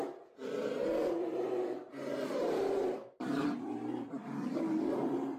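A big cat roaring loudly: about four long, deep roars in quick succession, each a second or two long, with brief gaps between them.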